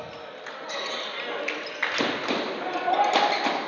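A basketball bouncing on a hardwood gym court, with the voices of players and spectators in the gymnasium. Sharp knocks start about halfway through, over a steady background of crowd and room noise.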